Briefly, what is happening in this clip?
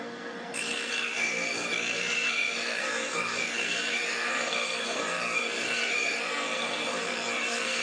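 MAG-8200 lawn mower blade sharpener's 1-inch grinding wheel spinning on its electric motor with a steady hum.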